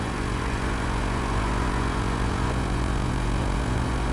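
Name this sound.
excavator engine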